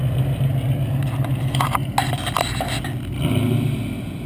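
Low, steady engine rumble of an idling car, with a few short clicks about two seconds in.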